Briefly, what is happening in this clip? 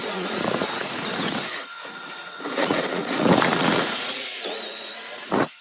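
Corded electric drill boring holes into a thick wooden board with a large wood-boring bit.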